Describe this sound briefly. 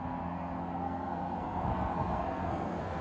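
Road traffic: a car approaches and passes close by.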